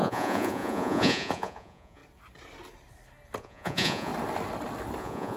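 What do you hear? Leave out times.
Skateboard wheels rolling on asphalt, the rolling noise growing louder, with several sharp clacks of the board popping and landing on the ground.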